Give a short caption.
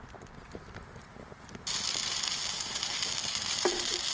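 Sausages sizzling in a frying pan over a campfire.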